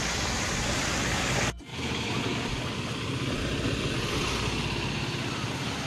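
Steady road and traffic noise heard while riding in an open rickshaw along a street. It drops out for a moment about one and a half seconds in.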